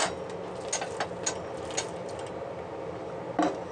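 Raw sliced beef being placed by hand into a plastic bowl: a few short taps and knocks as meat, hand and plate meet the bowl, with sharper knocks just after the start and about three and a half seconds in.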